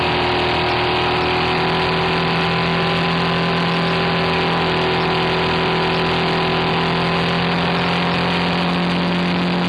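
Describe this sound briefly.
BMW R1200RT's boxer twin engine running at road speed, picked up by a bike-mounted camera.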